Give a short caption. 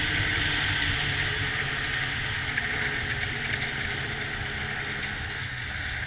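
Snowmobile engine running steadily under way.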